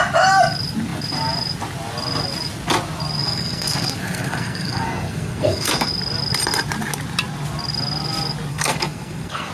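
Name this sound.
rooster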